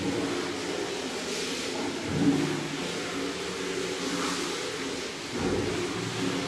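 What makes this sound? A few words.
machine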